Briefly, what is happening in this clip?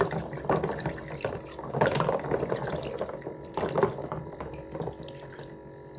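Toy kitchen sink's faucet running a thin stream of water into the plastic basin, with a steady hum underneath.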